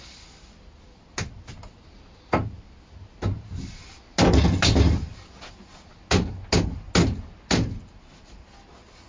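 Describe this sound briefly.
Wooden knocks and thuds as pine rails are pushed and knocked together onto Domino tenons and the frame is handled and laid on the workbench: many sharp knocks in clusters, with some scraping between them.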